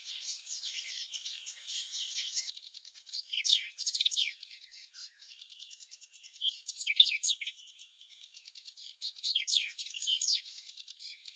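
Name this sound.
birds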